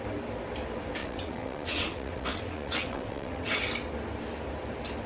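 Hand screwdriver driving a screw into a bathroom wall, a series of short, irregular scraping twists as it turns. A steady low hum runs underneath.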